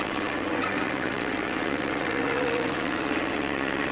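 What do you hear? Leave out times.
John Deere compact tractor's diesel engine running steadily as the tractor drives with a load of lumber slabs on its front-loader forks.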